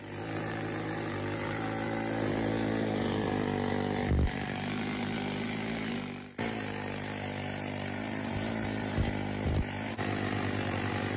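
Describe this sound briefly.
Power tools working on rusted steel, in several cut-together takes.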